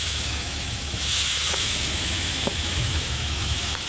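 Steady hissing noise with a low rumble underneath and a few faint ticks.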